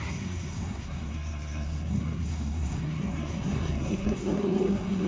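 A motor-vehicle engine running steadily nearby, a low hum that grows stronger about two seconds in, over the hiss of a gas-welding torch flame.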